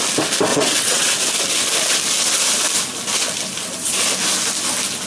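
Plastic bubble-wrap packaging crinkling and rustling as it is pulled off a shotgun stock, with a couple of sharp knocks about half a second in.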